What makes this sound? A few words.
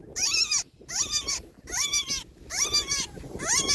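animal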